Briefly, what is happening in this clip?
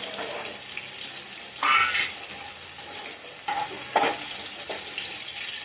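Cauliflower florets sizzling in hot oil in a kadai while a wire-mesh skimmer scoops out the fried pieces. A few sharp metal clinks of the skimmer against the pan cut in.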